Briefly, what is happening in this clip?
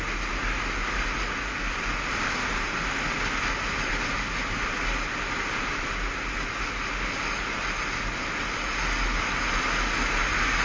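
Steady wind rush over a helmet-mounted camera while riding a motorcycle, with the bike's engine running underneath.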